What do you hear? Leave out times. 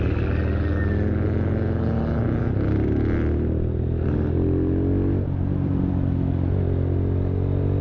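Motorcycle engine running as the bike is ridden.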